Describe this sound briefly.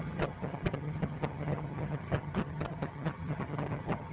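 Speedboat engine running steadily at speed, a continuous drone, with frequent irregular knocks of the hull slapping over the waves and wind buffeting the microphone.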